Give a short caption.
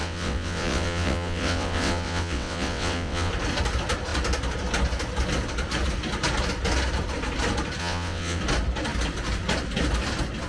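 Farm tractor's engine running steadily as the trailer it tows rattles and clatters over a gravel track.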